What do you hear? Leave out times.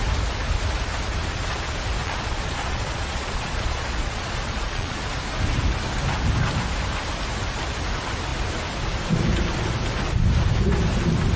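Heavy rain pelting the roof and glass of a motor grader's cab in a steady hiss, with low thunder rumbles swelling a few times.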